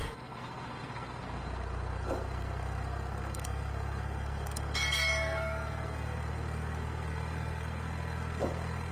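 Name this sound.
excavator engine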